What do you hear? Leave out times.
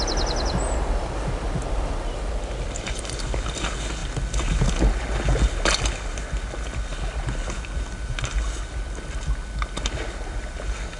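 Shoreline ambience: a steady hiss of wind and water.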